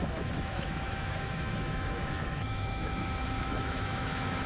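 Sportfishing boat's engines running steadily: a low rumble with a few steady high tones over it.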